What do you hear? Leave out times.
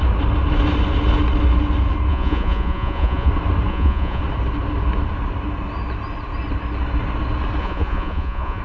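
Motorcycle under way at a steady speed: the engine runs evenly over a strong, steady low rumble of wind and road noise.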